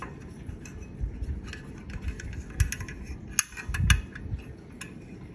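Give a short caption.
Stainless steel pot-support arms and legs of a folding butane camping stove being swung open and set in place by hand: irregular metal clinks and clicks.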